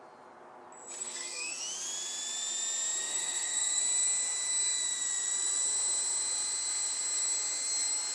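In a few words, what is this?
RC helicopter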